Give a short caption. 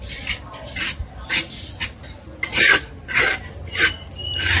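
Leaves and shoots being picked and stripped by hand from a leafy shrub.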